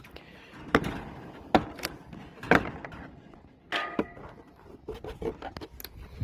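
Stanley plastic socket-set case being unlatched and opened: a series of sharp plastic clicks and knocks from the latches, then a clatter about four seconds in as the lid swings open and the metal sockets in the tray shift, and a dull thud near the end.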